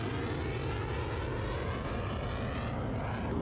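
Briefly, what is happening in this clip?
Blue Angels F/A-18 jets flying low past overhead, a loud, steady jet noise.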